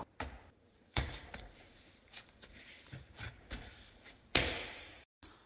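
Scattered knocks and thumps of hands and food-prep items on a shop counter while a çiğ köfte wrap is being made, the loudest about a second in and another near the end.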